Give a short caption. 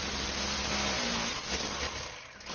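Hand-held electric drill run in repeated bursts.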